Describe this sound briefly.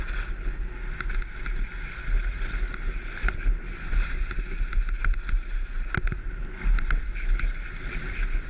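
Wind buffeting a GoPro's microphone, heavy and rumbling, together with skis scraping over packed snow on a fast downhill run.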